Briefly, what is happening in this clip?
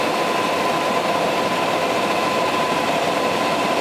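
Fendt 718 Vario tractor working a Lely Terra power harrow and Combi-Pneumatic seed drill in the field: a steady machinery drone with a steady whine over it. It eases a little.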